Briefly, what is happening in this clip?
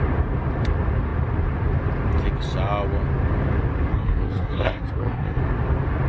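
Steady low engine and road rumble heard from inside a moving vehicle's cabin.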